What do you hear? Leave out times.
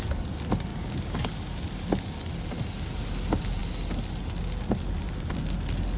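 Inside a car driving on a wet road: a steady low rumble of engine and tyres.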